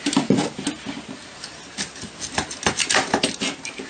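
Clicks, scrapes and knocks of a plug-in circuit module being worked loose by hand and pulled out of a metal equipment chassis, sharpest right at the start and about half a second in, with another cluster about three seconds in.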